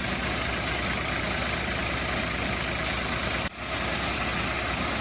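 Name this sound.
model thresher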